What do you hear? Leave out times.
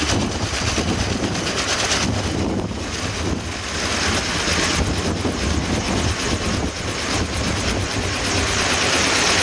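Kaman K-MAX helicopter with intermeshing twin rotors: a turbine whine with a steady high tone over the spinning rotors.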